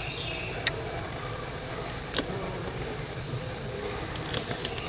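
Steady low outdoor background rumble with a few faint high chirps, broken by four or five sharp clicks, the loudest just after the start.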